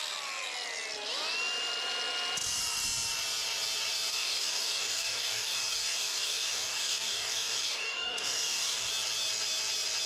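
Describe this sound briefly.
An angle grinder runs with a steady high whine as its wheel grinds the carbide teeth of a stump grinder's cutter wheel. The grinding comes in passes broken by short gaps.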